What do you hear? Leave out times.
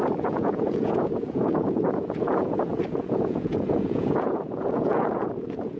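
Wind blowing on the camera's built-in microphone: a continuous rushing noise that rises and falls in gusts.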